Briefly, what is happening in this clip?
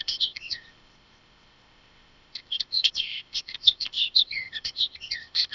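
Common linnet singing.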